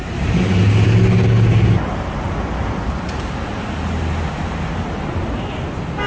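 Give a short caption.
Steady low rumble of idling vehicle engines in street traffic.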